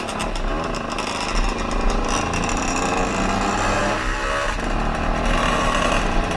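Small two-stroke moped engines buzzing on the move, the pitch rising and falling with the throttle.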